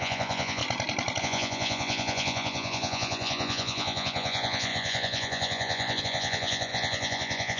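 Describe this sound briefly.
A small engine running steadily, its pitch drifting slowly up and down.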